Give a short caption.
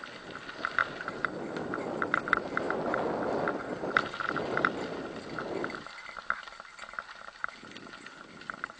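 Mountain bike rattling and ticking as it rolls over a dirt trail, with many small clicks and clatters throughout.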